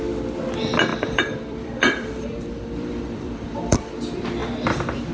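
Metal spoon clinking against a clear glass bowl of oatmeal: a handful of separate sharp clinks, the loudest about four seconds in.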